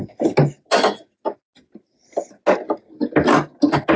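Irregular clacks, knocks and scrapes of a graphics card being handled against a desktop PC case as it is fitted into its PCIe slot, with a brief cluster of them about every half second and a busier run near the end.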